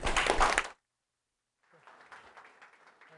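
Audience applauding, which cuts off abruptly about half a second in. After that comes near silence with only faint scattered room sound.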